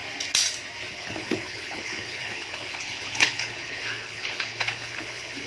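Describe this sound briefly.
Cardboard box being unpacked: packing tape slit with a cutter knife, flaps pulled open and a paper manual handled. Scattered sharp crackles and scrapes.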